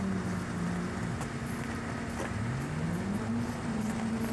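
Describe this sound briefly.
A motor vehicle engine accelerates over a steady low rumble.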